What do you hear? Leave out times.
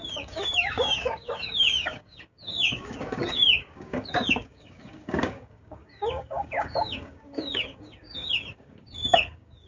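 Chickens clucking, with a steady run of short, high, falling chirps. There are a few knocks of split firewood being picked up and stacked.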